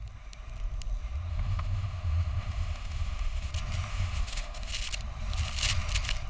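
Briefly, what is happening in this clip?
Snowboard sliding and carving down a snow slope: a steady rushing scrape of the base and edges on the snow, with wind rumbling on the microphone. A few sharper scrapes stand out.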